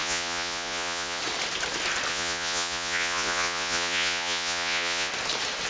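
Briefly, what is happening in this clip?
Steady patter of rain and water drops falling in a slot canyon: a constant hiss with many small, irregular drip ticks.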